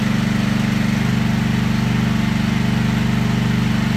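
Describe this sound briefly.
AGT Industrial QK18RXS-C mini excavator engine idling steadily.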